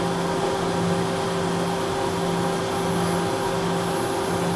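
Five-axis machining center running while its end mill finish-cuts a wheel-shaped part: a steady machine hum with a faint high whine. A lower tone comes and goes several times.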